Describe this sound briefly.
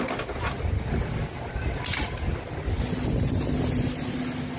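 Handling sounds from a Sony CFS-1133S radio cassette recorder being worked on.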